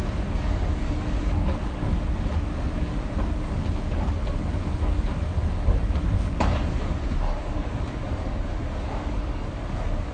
Hodžovo nám., Bratislava-Staré Mesto, Slowakei - empty escalators
empty escalators in the underground of the Hodzovo namestie, Bratislava
Bratislavský kraj, Slovensko, 1 April 2020